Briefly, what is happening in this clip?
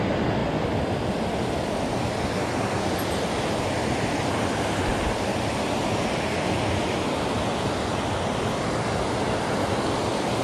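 Rushing mountain stream tumbling over rocks.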